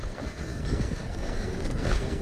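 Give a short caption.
Mountain bike ridden fast down a rooty downhill trail: steady wind rushing over the microphone, with frequent knocks and rattles as the bike hits roots and bumps.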